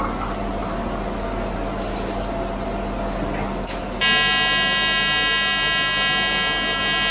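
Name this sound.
welding arc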